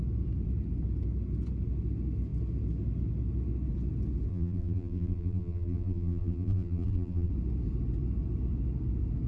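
Steady low cabin rumble inside a Boeing 737-800 in flight: its two CFM56 turbofan engines and the airflow over the fuselage, heard from a seat over the wing, with a few faint clicks.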